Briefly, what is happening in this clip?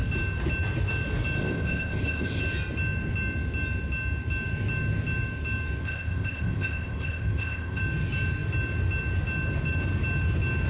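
Double-stack intermodal container train rolling past, its well cars making a steady, heavy low rumble on the rails with a faint, steady high whine over it.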